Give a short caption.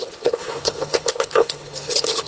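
Small metal eyeshadow pans and a knife clicking and tapping against a cardboard palette as the pans are pried out and moved about, in many quick, irregular light taps.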